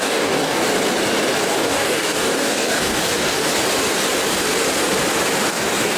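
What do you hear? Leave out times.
A passenger train hauled by an EU07 electric locomotive approaches and runs past along the platform.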